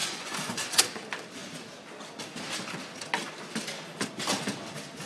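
Table football in play on a Bonzini babyfoot table: a rapid, irregular run of sharp clacks and knocks as the ball is struck by the figures and bangs off the rods and walls, the loudest knock about half a second in.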